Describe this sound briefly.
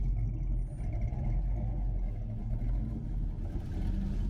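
A car engine running steadily close by, a low rumble.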